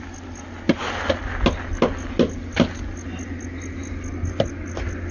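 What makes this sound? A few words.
knocks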